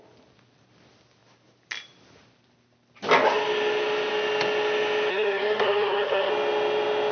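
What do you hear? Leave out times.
A few light clicks and a knock.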